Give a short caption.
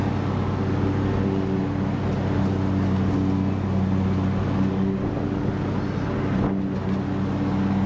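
Husqvarna YTH22V46 lawn tractor's V-twin engine running steadily under load while its mower deck cuts tall grass and brush, with a few brief knocks.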